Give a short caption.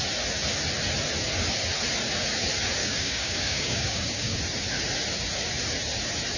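Steady hiss with no pattern throughout.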